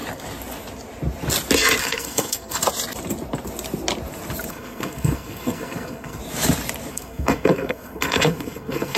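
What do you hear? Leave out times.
Rustling and scraping of papers and handbags being handled and packed, with scattered clicks and knocks.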